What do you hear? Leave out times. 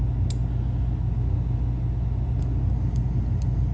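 Steady low machine hum throughout, with scattered light metallic clicks as a flat steel trial key is turned and worked in a small brass antique lever lock, feeling for which levers lift.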